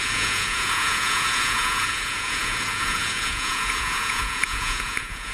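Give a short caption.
Skis sliding and scraping over packed snow with wind rushing past, a steady hiss that rises and falls in waves, with a few small clicks.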